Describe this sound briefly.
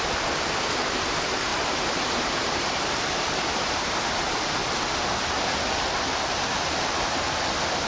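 Water jetting into a concrete trout pool, splashing in a steady, even rush.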